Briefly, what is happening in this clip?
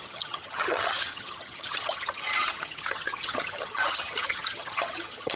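Shallow stream water trickling, with irregular sharp knocks of a cleaver on a chopping board.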